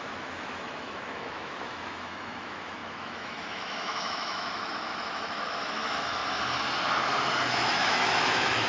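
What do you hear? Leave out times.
Road traffic going by on a city street.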